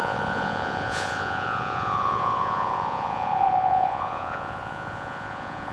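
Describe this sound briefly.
Fire truck's engine running as the ladder truck pulls out.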